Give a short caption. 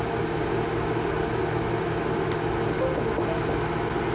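Steady hum and hiss of background noise.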